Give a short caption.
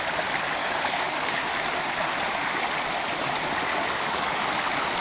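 A small rocky woodland stream flowing: a steady rush of running water, with a few faint clicks.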